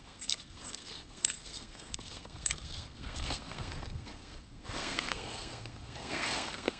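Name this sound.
fishing tackle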